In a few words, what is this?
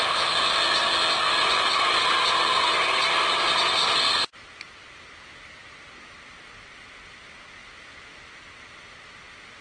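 mechanism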